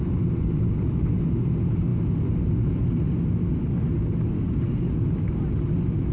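Jet airliner's engines on landing approach: a steady low rumble.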